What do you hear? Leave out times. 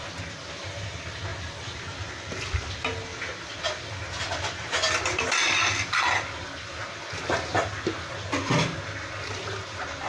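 A steel cooking pot being rinsed and handled with water: water sloshing.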